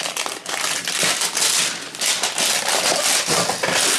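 Clear plastic shrink wrap being peeled and crumpled off a small cardboard box, crinkling and crackling in irregular bursts.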